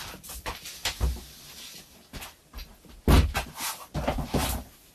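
Unboxing handling noise: scattered light knocks and rustles of boxes and packaging being moved, with one louder thump about three seconds in.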